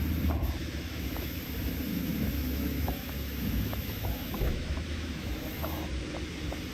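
Car wash ambience: a steady low machinery hum with water dripping and spattering in scattered small ticks.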